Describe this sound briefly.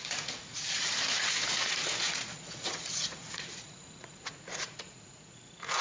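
Freshly sharpened chef's knife of old scythe steel slicing through paper in a sharpness test.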